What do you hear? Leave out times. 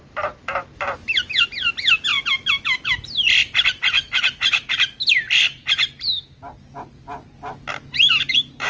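Javan myna (jalak kebo) singing.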